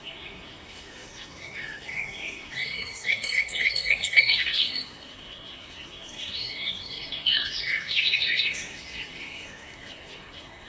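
Small birds chirping in two bouts of rapid, repeated short notes, the first about one and a half seconds in and the second about seven seconds in, over faint background hiss.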